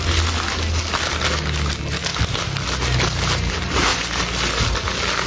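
Plastic bubble wrap and clear film wrapping crinkling and rustling in irregular bursts as hands pull it open and work a pack of foam darts out of it.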